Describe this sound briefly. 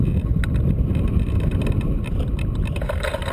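Airflow buffeting the microphone of a camera mounted on a hang glider's wing as it glides in low to land.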